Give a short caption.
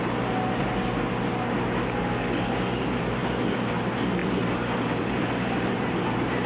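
Aquarium pump running: a steady hum over an even hiss.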